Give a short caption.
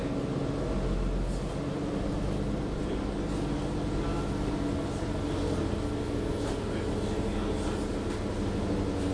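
Cabin sound of a New Flyer XDE40 diesel-hybrid city bus under way: the steady hum of its Cummins L9 diesel and Allison hybrid drive with road noise.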